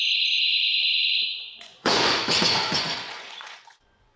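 A competition down-signal buzzer sounds one steady high tone for about a second and a half, telling the lifter to lower the bar. Then the loaded barbell is dropped from overhead and its bumper plates crash onto the wooden lifting platform, bouncing a few times as it settles.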